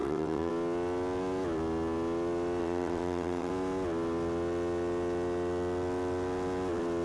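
Aprilia Tuono V4 1100 Factory's V4 engine pulling hard at full throttle. Its note climbs steadily through the gears, broken by three quick upshifts about every two and a half seconds, each a brief dip in pitch. It is heard through a microphone mounted in the front fairing, which makes it sound slightly distorted.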